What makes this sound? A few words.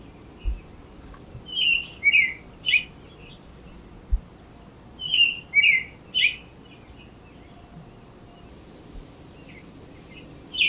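songbird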